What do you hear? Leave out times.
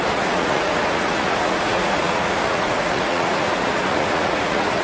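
Heavy rain falling on banana leaves: a steady, even hiss with no single drops standing out.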